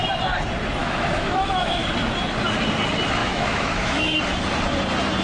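Loud, busy street noise: traffic and a crowd of voices, with brief high steady tones now and then.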